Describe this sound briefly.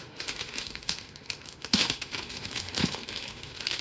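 Clear plastic packaging bag crinkling and crackling as a tablet case is handled and slid out of it.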